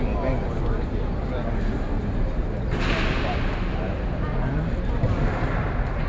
Guard ceremony, Tourists, Sony PCM D50+ Soundman OKM II
台北市 (Taipei City), 中華民國, 26 May 2013, 17:07